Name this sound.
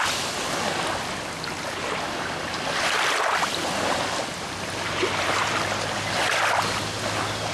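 waves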